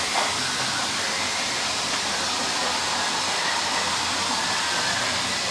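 Steady, even hiss of background air noise in a repair shop, with no distinct knocks or voices.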